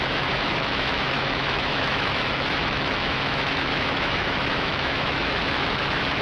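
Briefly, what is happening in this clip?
Motor and propeller of a radio-controlled flying wing running steadily in flight, a loud hum under heavy rushing airflow over the onboard camera's microphone.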